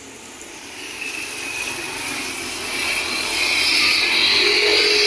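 Compressed air hissing from a tyre-inflation air hose, building over the first few seconds and loudest near the end before dropping off sharply.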